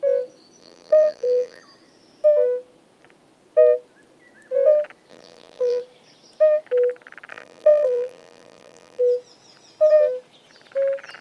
a pair of fire-bellied toads(Bombina bombina) singing.
Utenos apskritis, Lietuva, 13 June 2022